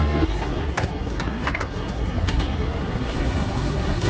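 Busy street noise: a steady low rumble of traffic, with scattered short clicks and clatter.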